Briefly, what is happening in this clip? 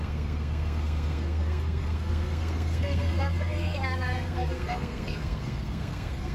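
Car cabin noise heard from the back seat.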